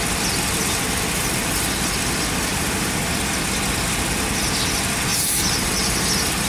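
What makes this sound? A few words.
machinery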